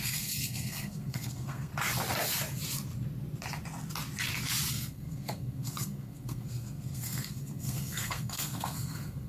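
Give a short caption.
Paper and cardstock rustling and sliding in stop-start bursts as tags and cards are pulled out of the envelopes and pockets of a paper envelope journal and handled.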